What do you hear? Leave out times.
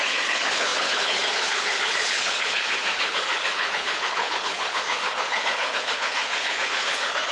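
Steam exhaust beats of GWR Manor-class 4-6-0 'Foxcote Manor', a two-cylinder locomotive, working hard as it pulls a train away. The quick, even chuffing fades steadily as the train recedes into the distance.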